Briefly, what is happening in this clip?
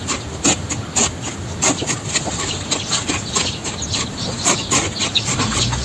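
Garden hoe chopping weeds in the soil.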